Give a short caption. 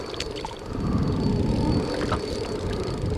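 Kayak paddle working the water: blades dipping and water pouring and dripping off them beside the hull.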